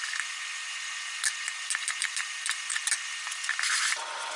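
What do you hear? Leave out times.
Kitchen knife cutting a tomato on a mango-wood cutting board.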